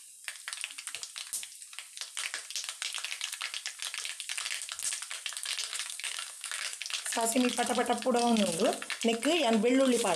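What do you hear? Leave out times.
Cumin seeds spluttering in hot oil in a frying pan: a dense run of small, sharp crackles and pops.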